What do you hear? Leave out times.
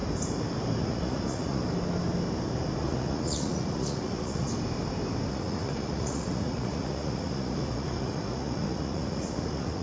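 Crickets calling in a steady high-pitched chorus, with short higher chirps now and then, over a low background hiss.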